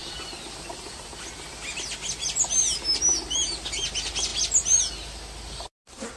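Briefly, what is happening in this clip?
Golden-chevroned tanager singing.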